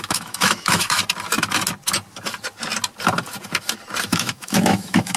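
Irregular plastic clicking and rattling as a VW T5 blower control unit is handled and turned over in the hand, its plastic housing and white dial cam knocking together.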